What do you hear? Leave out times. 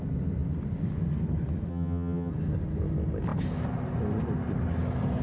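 Steady road and tyre rumble heard inside a moving car's cabin.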